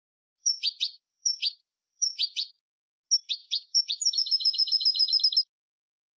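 Wild-type European goldfinch singing: several short, sharp chirped phrases with pauses between them, then a fast trill of about nine evenly repeated notes a second that ends abruptly.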